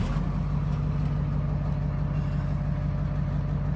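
Detroit diesel engine of a 1989 GM truck starting, catching in the first fraction of a second and then idling steadily.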